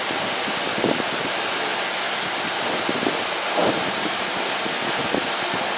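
Steady rushing room noise in a crowded venue, with a few brief indistinct voices or bumps rising out of it.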